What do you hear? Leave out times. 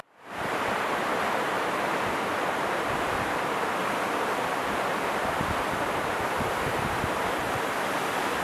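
Waterfall roaring: a steady, even rush of falling water.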